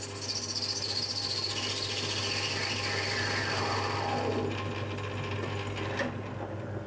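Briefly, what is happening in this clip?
Clicks and knocks as a brass bar is set in a Myford lathe's three-jaw chuck.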